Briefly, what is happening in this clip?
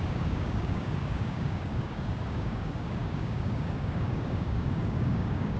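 Ocean surf making a steady rushing noise.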